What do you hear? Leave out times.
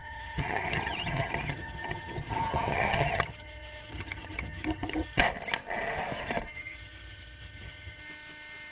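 Onboard sound of an electric RC rock crawler working over a rock course: its small electric motors whirring in spurts, with knocks and scrapes from the chassis and tyres against rock.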